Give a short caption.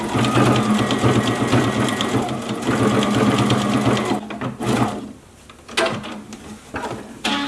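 Brother computerized sewing machine stitching through black sequin fabric.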